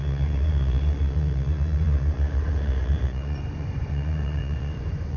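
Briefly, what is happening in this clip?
Steady low rumble of harbour background noise, with a faint thin high whine over parts of it. The rumble shifts abruptly several times.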